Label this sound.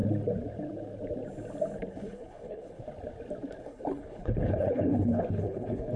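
scuba bubbles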